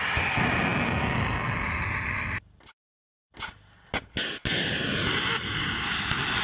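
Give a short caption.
Missiles launching from ground launchers: a loud rushing rocket roar.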